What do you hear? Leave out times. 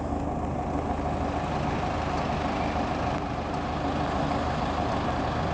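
Stopped traffic idling: a steady low engine hum from a queue of waiting vehicles, among them a minibus close by, over an even wash of road noise.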